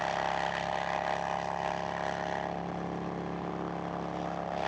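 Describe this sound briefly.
2017 Harley-Davidson Road Glide Special's Milwaukee-Eight 107 V-twin running at highway cruising speed through its exhaust, with wind rush.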